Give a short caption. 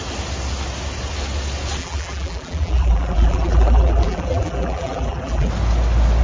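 Shallow mountain stream running over rocks, a steady rushing hiss.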